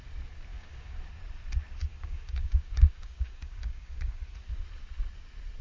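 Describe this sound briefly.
Mountain bike rolling over a rough dirt trail, heard through a handlebar-mounted camera: an uneven rumble of jolts and thumps from the bumpy ground.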